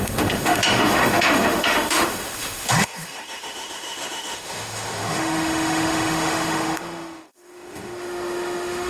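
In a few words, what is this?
footsteps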